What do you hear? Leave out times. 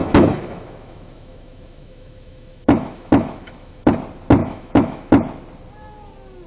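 Gunshots in an exchange of fire: a rapid burst of about five shots.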